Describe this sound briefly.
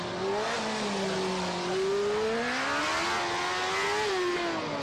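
Superbike engine running hard, its note sagging.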